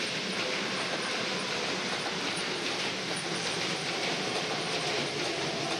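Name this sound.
train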